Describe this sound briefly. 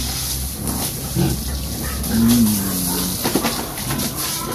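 A garden hose's water jet spraying pigs in a concrete pen, a steady hiss, while the pigs give short low grunts now and then.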